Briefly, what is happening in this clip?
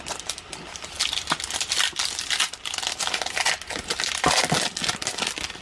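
Plastic trading-card pack wrapper crinkling as it is handled and torn open.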